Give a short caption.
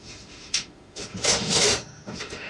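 Hands rolling and pressing soft cottage-cheese dough into a rope on a floured wooden cutting board: a handful of short, soft rubbing and patting sounds.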